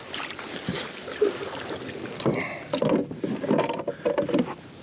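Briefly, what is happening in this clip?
Knocks and clunks of gear being handled on a Native Titan X 12.5 fishing kayak.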